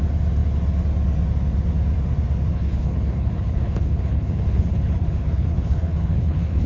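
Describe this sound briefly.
A car's engine running steadily at low cruising speed, a continuous low rumble with road noise, heard from inside the car.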